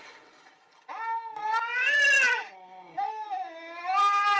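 Cats yowling at each other in a fight standoff. There are two long, wavering howls that rise and fall in pitch: the first starts about half a second in and the second follows right after it.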